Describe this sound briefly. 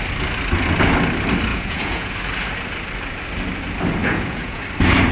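Vehicles driving slowly off a ferry down its ribbed steel loading ramp: a low engine rumble.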